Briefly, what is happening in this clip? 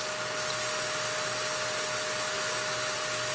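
A steady mechanical hum holding one constant mid-pitched tone.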